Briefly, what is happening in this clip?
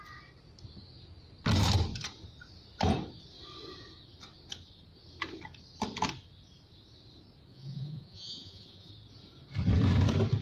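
Metal parts of a diesel injection pump being handled and set down on a wooden bench during disassembly: scattered knocks and clicks.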